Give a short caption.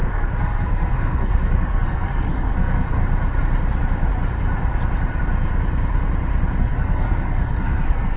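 Double-stack intermodal container freight train rolling past at a distance: a steady low rumble that does not change.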